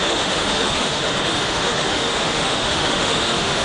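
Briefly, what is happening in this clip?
Firecrackers packed inside burning Ravan effigies going off in a dense, continuous crackle that merges into a steady rushing din with no separate bangs.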